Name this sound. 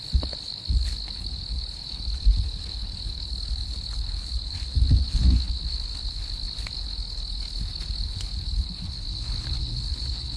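insects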